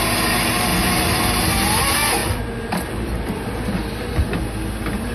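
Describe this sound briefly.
Grapple saw's hydraulic chainsaw bar running and cutting through a log over the CAT 311F excavator's diesel engine.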